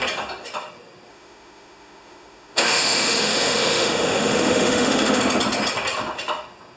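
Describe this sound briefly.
Husqvarna two-stroke snow thrower engine starting on choke.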